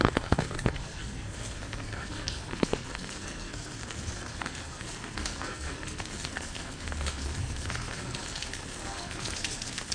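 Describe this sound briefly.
Rain falling steadily.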